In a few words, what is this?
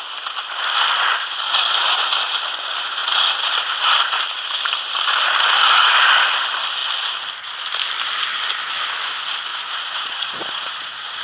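skis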